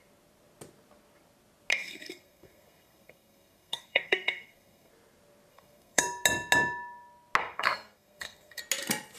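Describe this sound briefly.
Metal measuring spoon scraping and clinking inside a glass jar while scooping out powdered sugar, in scattered short clicks.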